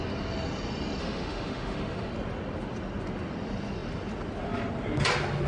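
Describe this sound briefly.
Steady street noise with a rumble of traffic while walking along a pavement.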